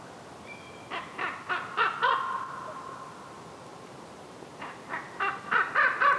raven in the forest, spring
ворон в лесу весной